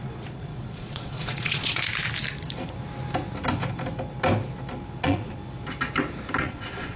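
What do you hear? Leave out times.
Blue painter's tape being peeled off a wood surface and crumpled, in several short ripping pulls with small clicks and rustles between. The tape is masking coming off around a freshly shaped filler repair.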